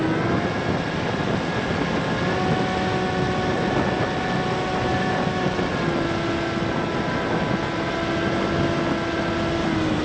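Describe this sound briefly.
Bixler 3's electric motor and pusher propeller whining over steady wind rush on the onboard microphone.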